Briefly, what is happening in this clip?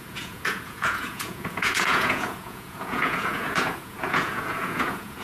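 Plastic ball rolling around a Catit Senses Super Roller Circuit track as a cat bats at it.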